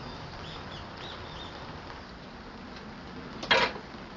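Steady hiss of light rain, with a few faint bird chirps about a second in. Near the end a stainless steel pot is set down on a portable gas stove's metal pot supports with a short clatter, and a sharp click follows about a second and a half later.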